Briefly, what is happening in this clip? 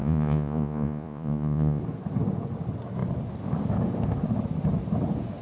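Thunder.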